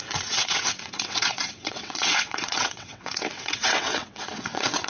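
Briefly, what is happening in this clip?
Wrapper of a Formula 1 Turbo Attax limited-edition trading-card pack crinkling and tearing as it is opened, a run of sharp crackles and rips.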